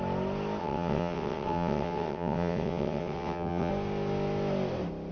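Drift car's engine pulling hard with the revs rising and falling under the throttle as the car comes out of a slide. Tyre squeal fades after about two seconds, and the revs drop sharply near the end, as at a gear change.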